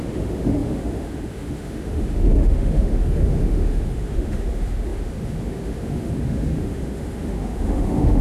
Rain & Thunder
Rain and thunder with some added rumbles to make the thunder more powerful.
storm, weather, thunderstorm